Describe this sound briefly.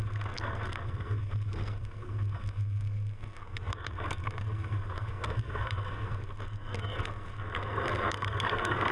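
Vehicle engine drone and tyre noise heard from inside the cab while driving on a rain-soaked road.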